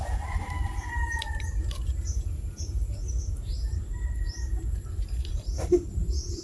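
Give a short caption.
Small birds chirping over and over in quick, short, high chirps, with a rooster crowing a few times.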